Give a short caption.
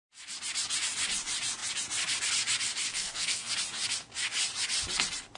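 Eraser rubbing back and forth on drawing paper in quick, rapid strokes, lifting graphite and leaving crumbs.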